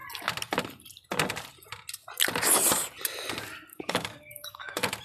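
Eating by hand from stainless steel plates: a string of dull knocks as fingers work the rice and fish against the metal, with a short scraping rustle a little past the middle.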